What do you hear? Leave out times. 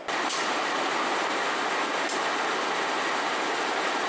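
A faint low engine hum from an approaching train.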